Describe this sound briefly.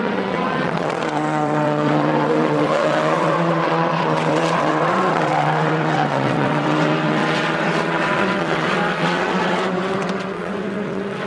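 Several modified VW Golf hatchback stock cars racing together on a dirt track, their engines revving up and falling back over and over, with the engine notes of different cars overlapping.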